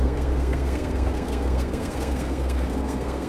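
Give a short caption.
Steady low mechanical hum of a laying-hen barn, with scattered short calls and clicks from many caged hens over it.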